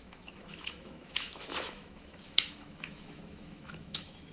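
Close-miked mouth sounds of a man chewing a handful of rice and fish curry eaten by hand, with several sharp mouth clicks scattered through the chewing.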